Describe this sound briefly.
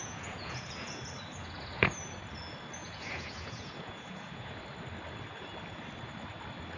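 Forest ambience: birds chirping in repeated short bursts over a steady outdoor hiss.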